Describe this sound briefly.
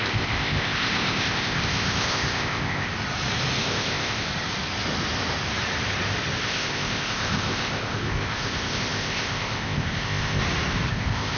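Beachfront ambience: small sea waves washing in steadily, mixed with traffic passing along the beach road, swelling a little now and then.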